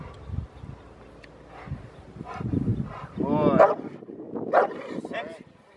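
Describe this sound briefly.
Rottweiler barking and yelping in a string of excited calls with whining between them.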